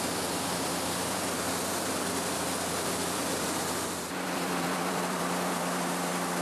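High-pressure car-wash wand jet blasting water onto a car's door panel, rinsing a freshly coated surface: a loud, steady hiss of spray with a steady low hum underneath, briefly dipping about four seconds in as the jet moves.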